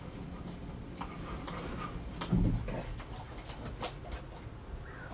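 A recording of a fistful of dog tags being shaken, played through a computer speaker: a quick run of about a dozen bright metallic clinks from about a half to three and a half seconds in, with a soft low thump near the middle.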